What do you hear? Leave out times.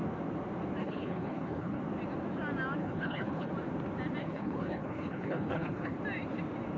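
Steady cabin noise of an airliner in flight: engine and airflow noise filling the cabin.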